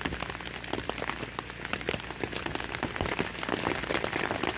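Raindrops hitting the taut fabric of a single-wall tent, heard from inside: a quick, irregular run of separate sharp taps.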